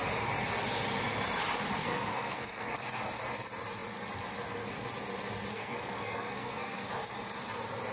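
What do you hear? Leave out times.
XK-400 two-roll rubber mixing mill running on test: its electric motor and gear reducer drive the two rolls with a steady mechanical hum.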